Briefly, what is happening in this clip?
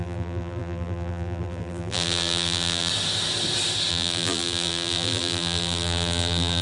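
Semi truck's diesel engine idling steadily.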